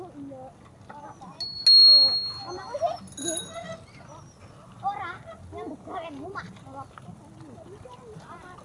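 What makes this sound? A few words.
bicycle bell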